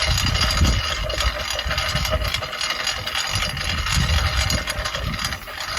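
Wind rumbling on the microphone outdoors, rising and falling in gusts, with a faint steady high hum behind it.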